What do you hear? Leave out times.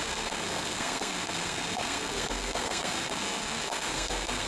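Small push buttons on a homemade MP3 player's keypad clicking as they are pressed.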